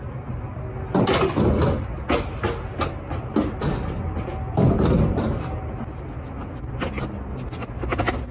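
Knocks and clunks of a car battery being set down and fitted into an engine bay, with the loudest pair of thuds about five seconds in and a quick run of small clicks near the end.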